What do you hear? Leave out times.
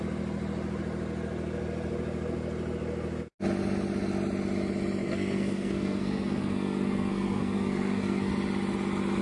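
Crawler dumper's engine running loud and unmuffled, its exhaust muffler having fallen off.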